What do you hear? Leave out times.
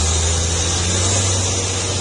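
Heavy loaded cargo truck's diesel engine running with a steady low drone as it pulls away.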